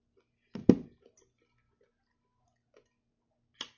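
A fork clicking against a glass salad bowl as the salad is stirred: a loud thump about a second in, a smaller click just after it, and a bright clink near the end.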